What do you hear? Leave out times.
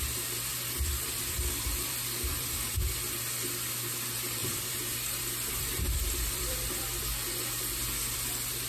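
Bathroom tap running steadily into a sink, with a few brief low thumps.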